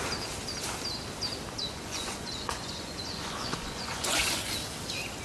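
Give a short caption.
A spinning rod being cast: a sharp click.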